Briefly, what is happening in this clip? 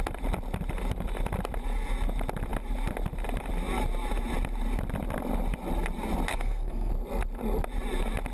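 Mountain bike riding fast down a dirt singletrack: a steady low wind rumble on the low-mounted GoPro's microphone, with the knobby tyres rolling over the trail and many small rattles and knocks as the bike goes over bumps.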